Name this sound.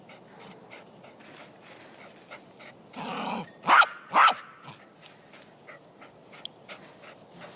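dog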